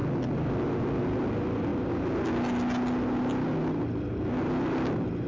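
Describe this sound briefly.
Dirt-track race car's engine running hard under racing load, heard from inside the car, its pitch stepping up and down as the driver accelerates and lifts, with scattered sharp knocks from the car.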